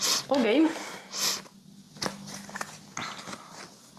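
A board-game piece set down on the tabletop with a single sharp click about two seconds in, followed by a few faint taps.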